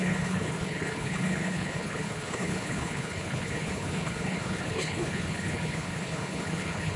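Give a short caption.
Kubota DC-70 Plus combine harvester running steadily under load while harvesting rice, its engine and threshing machinery making a constant, loud drone.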